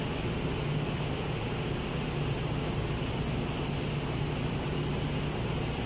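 Steady machinery drone of a ship's engine room: a constant low hum under an even hiss, unchanging throughout.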